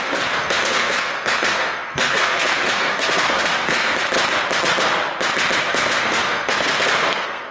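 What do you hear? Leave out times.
Firecrackers going off in a dense, rapid, near-continuous run of bangs.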